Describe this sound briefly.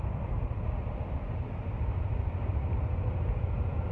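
The 1964 Ford F100 pickup's 300 straight-six is running steadily under way, heard from inside the cab as a low drone mixed with road noise.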